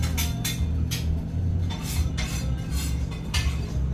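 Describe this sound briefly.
Kitchen clatter at a commercial grill: repeated clinks and clanks of metal utensils and pans against steel, over a steady low rumble.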